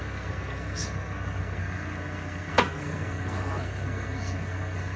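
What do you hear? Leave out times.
Komatsu WB93R backhoe loader's diesel engine running with a steady low hum as it holds and lifts a heavy plastic tank on its hydraulic arm.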